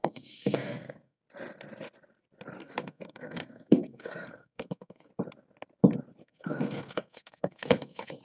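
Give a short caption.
Glue stick rubbed over folded paper flaps: uneven scraping and paper rustling, broken by many short clicks and taps.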